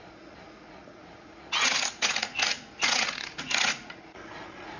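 Cordless impact driver run in about five short bursts, spinning lug nuts onto a wheel's studs, starting a little under two seconds in. A single click near the end.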